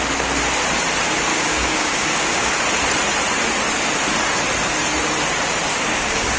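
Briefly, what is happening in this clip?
Steady rain falling, an even hiss that keeps on without a break.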